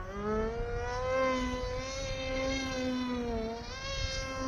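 Radio-controlled model F-22 airplane's motor running with a whining hum whose pitch wavers up and down as the throttle changes.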